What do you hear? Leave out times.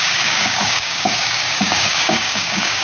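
Diced ham, cabbage and onion sizzling in a frying pan as they are stir-fried, with a spatula clicking and scraping against the pan.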